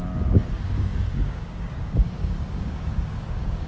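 Low, steady outdoor rumble on a phone microphone with a few soft knocks, after a woman's drawn-out vowel trails off at the very start.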